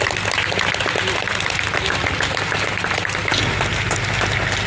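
Audience clapping, a patter of many irregular claps that thins out after about three and a half seconds, over a steady low hum.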